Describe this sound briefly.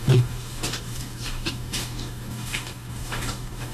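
Trading cards being handled: faint scattered rustles and clicks of card stock.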